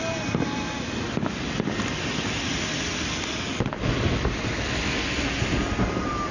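Aerial firework shells bursting: a sharp bang at the start, several more over the next two seconds, and a big bang about three and a half seconds in, followed by a crackling hiss for about two seconds as the stars fall.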